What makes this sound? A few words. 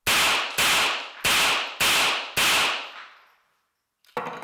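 rifle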